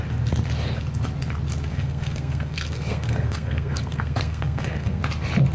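Dog eating sticky rice off a plate: faint, irregular mouth clicks and smacks of chewing and licking, with one slightly louder soft low sound near the end.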